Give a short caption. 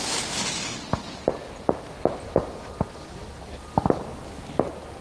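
Fireworks shells bursting at a distance.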